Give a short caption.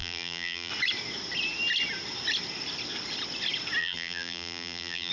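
Wild birds calling: many short chirps and arched whistled notes from several birds, over a steady high-pitched hum.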